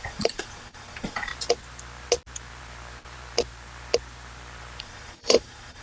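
Six or so sharp single clicks from someone using a computer at a desk, spaced irregularly about half a second to a second apart, with faint soft rustling near the start, picked up by an open microphone on a video call.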